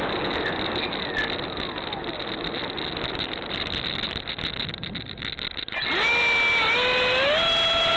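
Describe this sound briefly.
E-flite Habu's electric ducted fan heard from the jet's onboard camera: a loud, steady rush of fan and air that gradually eases as the throttle comes back on the runway.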